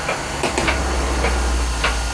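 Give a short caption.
Stylus pen tapping on the IBM ThinkPad 730TE tablet's screen: several sharp, light clicks at irregular spacing.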